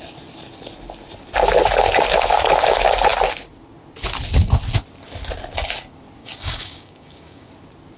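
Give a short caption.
Plastic cling film crinkling and rustling over a glass bowl, and a wire whisk clattering against the glass as lemon curd is stirred.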